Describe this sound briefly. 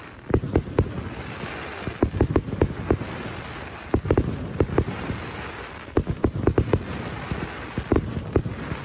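Fireworks finale barrage of rockets (foguetes).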